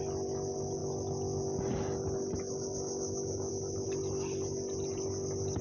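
Steady high-pitched insect chorus with a steady low hum beneath it, and a few faint clicks from handling a spinning rod and reel.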